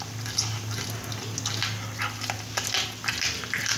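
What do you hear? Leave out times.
A cat chewing on a caught rat.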